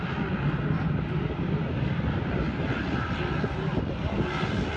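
Engines of two Grand Prix hydroplanes racing at full speed, a loud, steady drone that runs on without a break.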